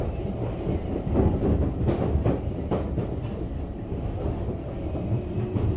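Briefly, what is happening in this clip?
SMRT C151 metro train heard from inside the car as it runs. There is a steady rumble of wheels on rail and a hum from the drive.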